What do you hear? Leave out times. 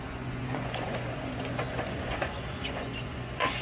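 Distant diesel engines of tracked logging machines, a processor and an excavator, running as a steady low drone.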